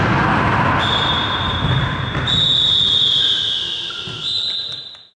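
Echoing sports-hall noise from an indoor five-a-side football game, fading over the first couple of seconds. A steady high tone comes in about a second in, strengthens, sags a little in pitch and rises again, and everything cuts off suddenly near the end.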